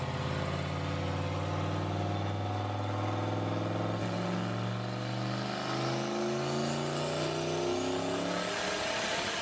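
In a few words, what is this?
car engine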